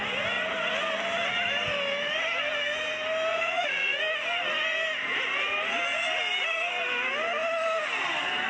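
Several radio-controlled model race cars running on track together: a high whine from their motors, with overlapping pitches rising and falling as they speed up and slow for the corners.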